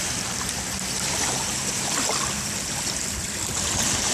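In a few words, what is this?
sea waves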